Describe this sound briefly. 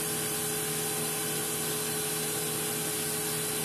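CNC vertical milling machine profiling a metal part held in a vise.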